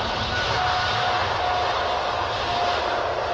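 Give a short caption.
Boeing jet airliner's engines spooling up.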